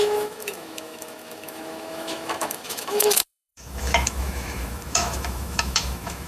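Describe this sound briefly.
Scattered light clicks and taps of small metal parts being handled and fitted, as the choke solenoid and its linkage are put back onto a Johnson 15 HP outboard.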